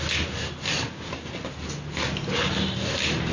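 Wooden rolling pin rolling out soft bread dough on a wooden board: faint, repeated rubbing strokes, with a sharp knock right at the start.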